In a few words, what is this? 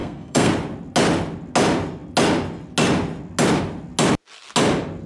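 hammer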